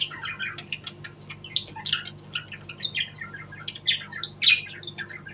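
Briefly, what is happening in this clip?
Caged budgerigars chirping and chattering: a steady stream of short, high chirps with hardly a pause.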